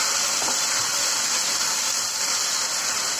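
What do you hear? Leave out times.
Ground ridge gourd chutney paste hitting hot oil over tempered mustard seeds and curry leaves in a non-stick kadai.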